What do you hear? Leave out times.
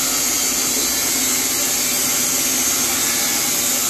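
Carpathian SMSA 110 semi-automatic horizontal band sawmill running steadily, a strong high hiss over a motor hum, as its saw head travels along the rails.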